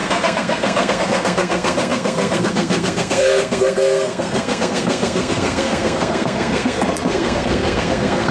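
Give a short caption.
Steam tank locomotive running past close by, working steadily.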